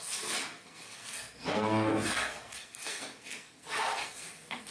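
Short scraping and rubbing strokes of a wall tile being pressed and worked into place on its adhesive, with a brief low hum about two seconds in.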